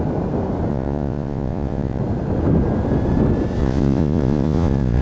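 Radio-controlled model airplane's engine droning as it flies overhead, with a faint whine that slides slightly down in pitch in the second half, under heavy wind buffeting on the microphone.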